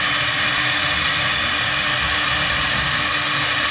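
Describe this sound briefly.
CNC router spindle running at high speed, its bit carving a wooden cylinder turned on the rotary axis: a steady, high whine with several held tones over an even cutting noise.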